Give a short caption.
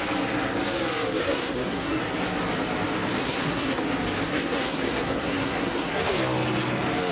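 A pack of NASCAR Winston Cup stock cars racing at full throttle, their 358-cubic-inch V8 engines overlapping and rising and falling in pitch as cars pass close by, heard from trackside microphones.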